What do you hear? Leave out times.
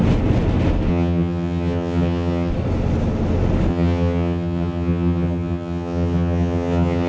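Steady low rumble of a car driving on a snow-covered road, heard from inside the cabin: engine hum and tyre noise with no change in speed.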